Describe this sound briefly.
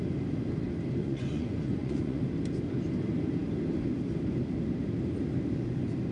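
Steady drone of a Boeing 737-800 airliner's twin jet engines and the rush of air over the fuselage, heard inside the passenger cabin during the climb after take-off, with a faint high whine held over it.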